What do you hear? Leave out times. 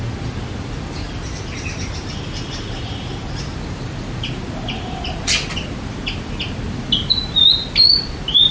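Red-vented bulbuls calling: four bursts of short chirping notes, separated by stretches of quiet background.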